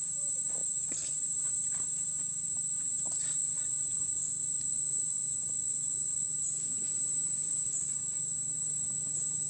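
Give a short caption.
Steady high-pitched insect chorus, unbroken throughout, with a few faint clicks and rustles over it.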